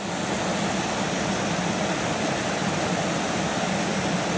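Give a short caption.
Small brook waterfalls cascading over rock ledges, the stream swollen with spring run-off.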